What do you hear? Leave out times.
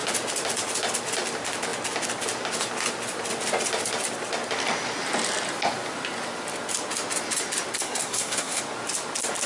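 A bristle brush stippling resin into fiberglass cloth on a mold.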